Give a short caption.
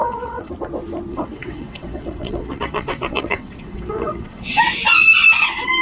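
Domestic chickens at feed: hens clucking over many sharp pecking taps.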